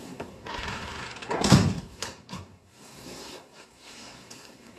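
A white-framed glass terrace door being handled: a rough rolling scrape about a second in, then a loud knock of the door against its frame, and a second knock near the end.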